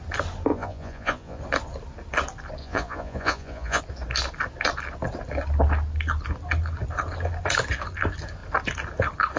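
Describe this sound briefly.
Close-miked chewing and biting of fried chicken and rice, with crunching and wet mouth clicks.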